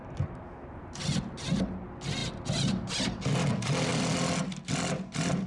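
Cordless drill driving screws into a tankless water heater's mounting flange, run in about nine short bursts with one longer run of about a second near the middle.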